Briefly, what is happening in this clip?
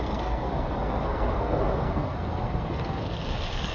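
Fast, swollen mountain river rushing steadily, an even roar of water.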